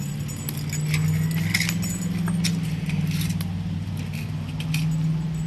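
Metal chain dog collar and tag jingling in light, scattered clinks as a boxer puppy moves about, over a steady low hum. A brief rising squeak comes near the end.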